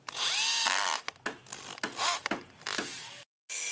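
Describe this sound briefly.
A cordless drill drives screws into a wooden axe handle in short bursts.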